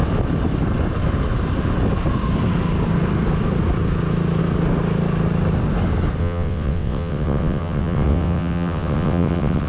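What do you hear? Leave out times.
Wind rushing over the microphone of a moving motorcycle, with the KTM Duke 200's single-cylinder engine running steadily underneath at road speed.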